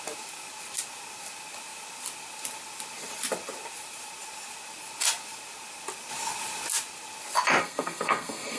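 Rubber bands snapping against a plaster slip-casting mold as they are stretched around it: a few separate sharp snaps, then a quick cluster of knocks and scrapes near the end as the banded mold is handled on the tile tabletop.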